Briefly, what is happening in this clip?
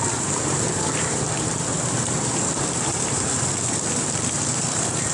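Outdoor street ambience.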